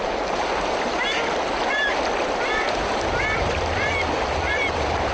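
River water running over stones, with a bird giving short high calls over and over, about one every half second to a second. A low rumble comes in about halfway through.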